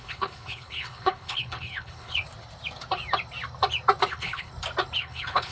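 Young chickens peeping and clucking softly: many short, high chirps, some sliding down in pitch.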